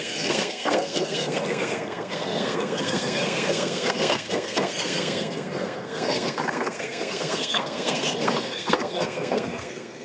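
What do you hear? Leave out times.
Electric radio-controlled monster trucks racing over a dirt track, their motors and gearboxes whining in rising and falling pitch, with a few sharp knocks over the bumps.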